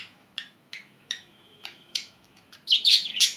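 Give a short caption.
Male budgerigar's courtship warble: a fast, chattering run of short chirps.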